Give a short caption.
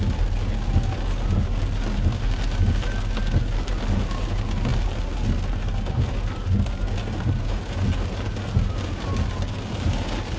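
Rain pattering on a car's windshield and roof, heard from inside the cabin, over a low steady hum.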